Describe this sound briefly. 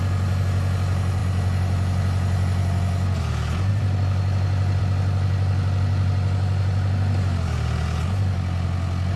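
Case 580K backhoe's four-cylinder turbo diesel engine running steadily while the backhoe boom is worked.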